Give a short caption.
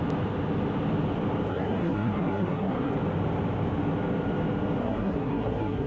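Steady engine drone and road noise inside a moving vehicle's cabin at cruising speed, with a low held engine hum.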